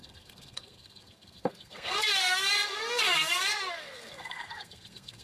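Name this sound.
engine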